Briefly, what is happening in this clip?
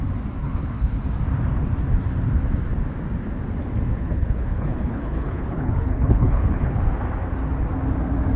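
Steady low outdoor rumble with no clear single source, with a few faint ticks.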